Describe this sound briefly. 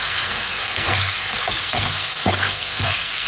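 Chicken mince and sliced onions frying in a non-stick pan: a steady high sizzle.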